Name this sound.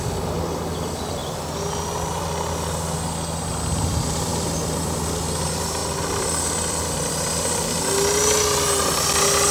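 RC plane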